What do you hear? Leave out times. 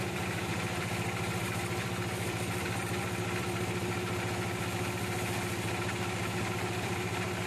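Band sawmill running steadily as its band blade cuts lengthwise through a log: a constant machine drone with steady hum tones that holds level throughout.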